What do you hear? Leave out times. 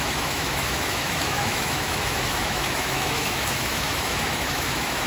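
Torrential rain pouring steadily onto garden foliage and a wet tiled patio, an even, unbroken hiss.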